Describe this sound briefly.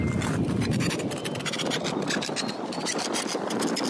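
Rapid scratching, scraping and clicking of hand tools and the battery cable being handled, as the battery wire is got ready to be cut for a new terminal.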